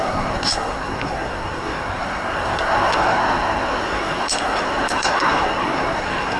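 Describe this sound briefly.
Plastic trim clips under a car's front bumper being worked loose with a hand tool: scattered sharp clicks and taps over steady rustling and scraping.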